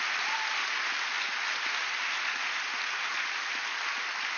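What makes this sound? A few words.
applause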